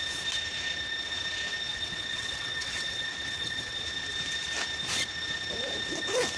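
A steady high-pitched whine over a light hiss, with a few faint clicks, and a short wavering squeak near the end.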